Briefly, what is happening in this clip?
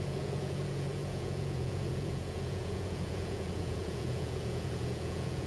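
Cessna 172R's four-cylinder Lycoming engine and propeller running steadily, heard from inside the cabin through the final approach and landing roll.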